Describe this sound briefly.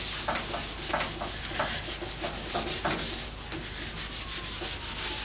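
A cloth rag rubbing over a cast-iron bandsaw table in repeated, uneven strokes, wiping off Boeshield T-9 rust remover that has loosened the rust.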